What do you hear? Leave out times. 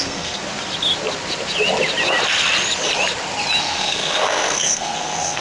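Waterhole ambience of many birds calling, short chirps repeated in quick series.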